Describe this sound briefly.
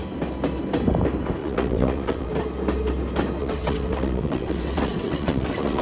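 Passenger train running, heard at an open carriage window: a steady rumble with the wheels clicking over the rail joints, louder in stretches.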